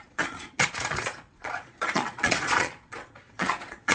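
Aluminium drink cans being crushed in a wall-mounted Can Ram lever can crusher: a quick series of sharp crunches and metal clanks, several a second.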